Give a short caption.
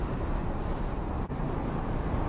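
Motorcycle on the move: the Bajaj Dominar 400's single-cylinder engine running steadily under loud, constant wind and road rush.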